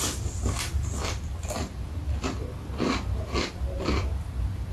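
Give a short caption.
Close-miked chewing of crispy breaded chicken nuggets.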